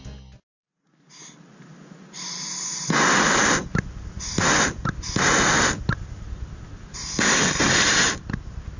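Long-wand gas torch firing in a series of short hissing blasts of flame, each under a second, the loudest about three, five and a half and seven and a half seconds in. The flame is heating a plastic badge on a fibreglass hull to soften its glue.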